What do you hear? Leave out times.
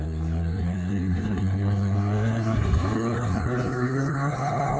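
Off-road vehicle's engine revving hard under load while climbing a steep hill. Its pitch rises and wobbles up and down.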